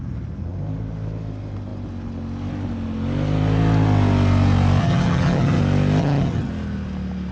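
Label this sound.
UTV engine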